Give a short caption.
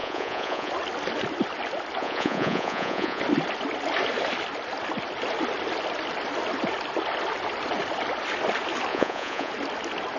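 Shallow stream running steadily over rocks, with splashes now and then as feet wade and hands grab in the water.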